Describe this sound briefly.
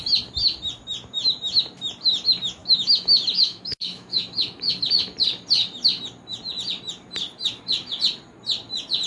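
Young chicks peeping continuously.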